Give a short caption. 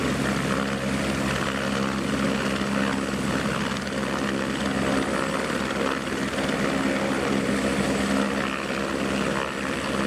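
Aerospatiale AS350B-1 Ecureuil (AStar) helicopter running on the ground with its main rotor turning: a steady engine and rotor sound with several fixed tones over a broad rushing noise.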